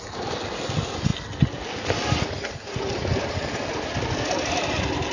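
Scale RC rock crawler (Axial SCX10 with a Hobbywing Fusion Pro brushless motor) climbing over loose rock: irregular knocks and crunches of the tires and chassis on stones, with a faint electric motor and gear whir that becomes steadier in the second half.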